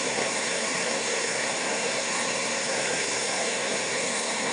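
Bentone single-stage oil burner firing: its blower fan and oil flame make a steady, even rushing noise with a faint hum, the sound of the burner running normally.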